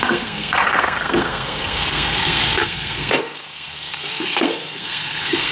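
Shredded chicken, cabbage and sliced hotdogs sizzling as they are sautéed in oil in a stainless steel pot. A metal spoon stirring them scrapes and clinks sharply against the pot several times.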